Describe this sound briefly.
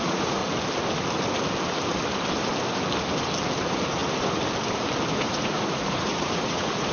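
Steady rain sound: an even hiss with faint ticks of drops.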